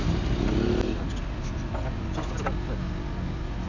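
A vehicle engine idling with a steady low rumble, over which a few light metallic clicks come from gearbox parts being handled between about one and three seconds in.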